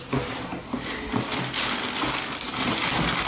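Paper wrapping in a sneaker box crinkling and rustling as it is handled and pulled out, with a few small knocks.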